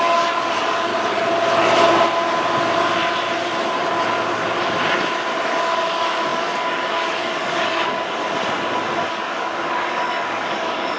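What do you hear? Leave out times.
Two GE ET44AC Tier 4 GEVO diesel-electric locomotives working a heavy stack train as they pass, their engines running with a steady high whine over a low rumble.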